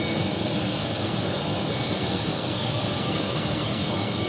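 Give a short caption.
Steady jet-turbine noise of an airliner on the apron: a continuous roar with a high-pitched whine.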